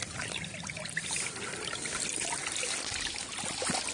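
Thin flow of creek water trickling over the riffles of a small Goldoro Viper gold sluice, a steady light trickle with faint irregular splashes.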